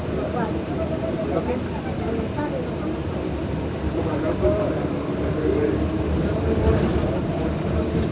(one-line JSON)
{"title": "U de M, Medellín, Antioquia, Colombia - Viaje en metroplus desde estación Udem hasta belén", "date": "2021-11-08 14:07:00", "description": "Sonido ambiente en el metro plus entre las estaciones Udem y Belén.\nCoordenadas: 6°13'50.9\"N+75°36'33.9\"W\nSonido tónico: voces hablando, sonido de motor.\nSeñales sonoras: puertas hidráulicas abriendo, señal de abrir puertas, avisos por altavoces.\nGrabado a la altura de 1.60 metros\nTiempo de audio: 3 minutos con 40 segundos.\nGrabado por Stiven López, Isabel Mendoza, Juan José González y Manuela Gallego con micrófono de celular estéreo.", "latitude": "6.23", "longitude": "-75.61", "altitude": "1561", "timezone": "America/Bogota"}